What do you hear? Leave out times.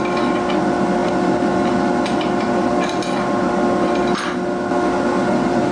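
A shop power-tool motor running steadily with a constant whine.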